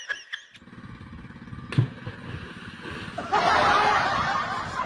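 A low pulsing rumble with a single sharp click, then from about three and a half seconds in, loud churning and splashing of water in a creek.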